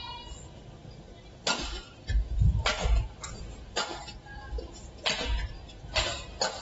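Badminton rally: sharp cracks of rackets striking a shuttlecock about once a second, six in all, with a few low thuds of players' footwork on the court.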